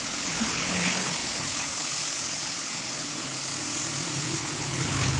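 A motor engine hums steadily over a constant hiss, swelling a little about five seconds in.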